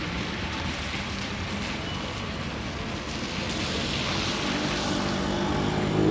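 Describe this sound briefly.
Passenger train running through the station: a steady rumble and rush with no break.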